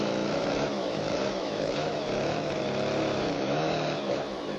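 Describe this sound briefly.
Chainsaw cutting into the trunk of a large dead tree near its base, running steadily under load with its pitch wavering slightly.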